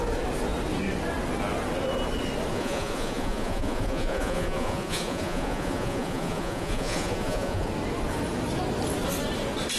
Gabriel Péri / Franklin, Saint-Denis, France - Outside Carribean Restaurant, 32 R. Gerard Péri
This recording is one of a series of recording mapping the changing soundscape of Saint-Denis (Recorded with the internal microphones of a Tascam DR-40).